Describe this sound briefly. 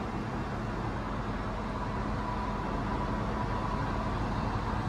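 Ship's engine-room machinery running.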